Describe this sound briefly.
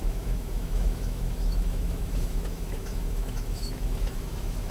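Audi Q5 driving slowly over a rough dirt off-road track, heard from inside the cabin: a steady low engine and tyre rumble with scattered knocks and rattles as the car rides over the uneven ground.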